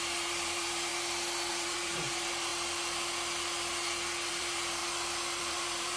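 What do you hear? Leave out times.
Handheld hair dryer blowing steadily: an even rush of air over a constant motor hum.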